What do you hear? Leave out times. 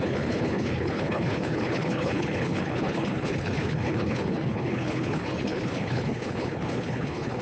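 Local passenger bus driving at speed: its engine runs steadily under loud road noise and body rattle, heard from inside the bus.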